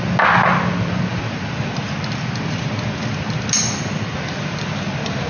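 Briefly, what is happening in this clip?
Kitchen scissors snipping through slices of raw meat in a ceramic bowl: a handful of separate snips and metal clicks.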